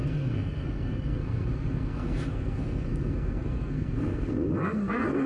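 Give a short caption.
Several big sport motorcycles idling together and being revved in repeated short throttle blips, each engine note rising and falling.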